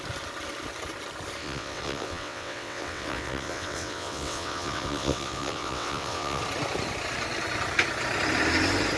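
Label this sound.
fire truck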